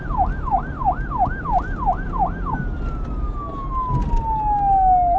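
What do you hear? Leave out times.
Police-style siren.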